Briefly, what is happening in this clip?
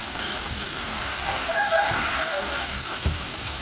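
Water spraying from a garden hose onto leafy potted plants, a steady hiss of spray.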